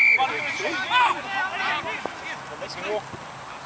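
Referee's whistle, one short blast right at the start, followed by scattered shouts from players and onlookers.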